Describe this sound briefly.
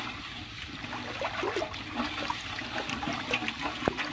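A hand stirring paddy seed in salt water in a metal basin for seed treatment: steady swishing and sloshing of water, with many small clicks from the grains.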